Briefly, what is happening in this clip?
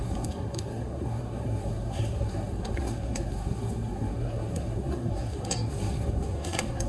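Scattered light metallic clicks and ticks as a bicycle pedal is threaded into the crank arm and tightened with a wrench.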